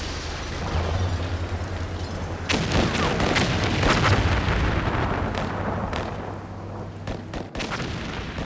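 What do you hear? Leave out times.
Dense experimental noise soundtrack: a mass of crackles and bangs over a low steady hum.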